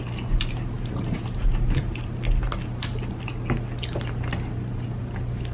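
Close-up chewing, with scattered small clicks and crackles as king crab legs are handled and their shells worked apart.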